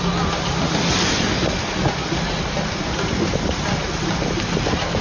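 Motorbike engine running at road speed, a steady hum under wind rushing across the microphone.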